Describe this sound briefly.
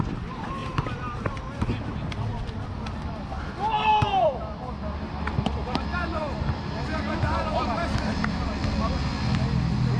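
Pickup basketball on a concrete court: players' scattered shouts and calls, with sharp knocks of the ball bouncing.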